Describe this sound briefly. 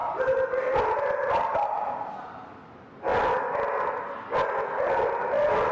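Several dogs barking and yipping over one another almost without a break, with a few short lulls.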